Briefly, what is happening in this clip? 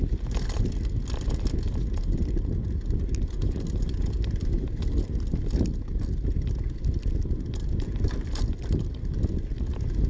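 Mountain bike riding fast down a dirt trail: a continuous rumble of tyres on dirt and wind on the microphone, with frequent clicks and rattles from the bike over bumps.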